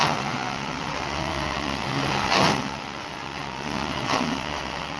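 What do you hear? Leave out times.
Massey Ferguson 265 tractor's three-cylinder diesel engine revving under heavy load, straining to pull a loaded trolley.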